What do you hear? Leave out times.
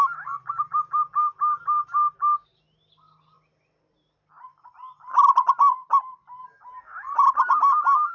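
Zebra dove (perkutut) cooing.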